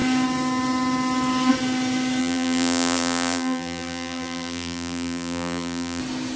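Spindle of a PrintNC CNC mill running an 8 mm three-flute end mill on finishing passes in 6061 aluminium, a steady whine with a stack of higher ringing tones from the cut. A loud hiss lasts about a second around three seconds in, and the upper tones thin out near five seconds.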